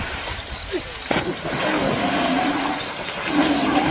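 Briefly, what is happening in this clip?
Water splashing as an animal charges through a river.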